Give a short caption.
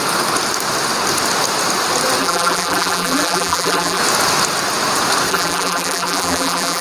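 Heavy rain pouring steadily, a loud, dense hiss.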